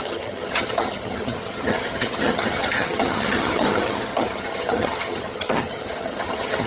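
A metal spoon knocking and scraping against a small steel saucepan in irregular light clinks, about one or two a second, with the sharpest knock about five and a half seconds in.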